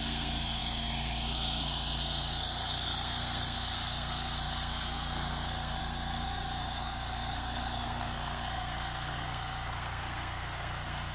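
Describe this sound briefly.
Portable band sawmill running, its engine humming steadily while the band blade cuts through a log.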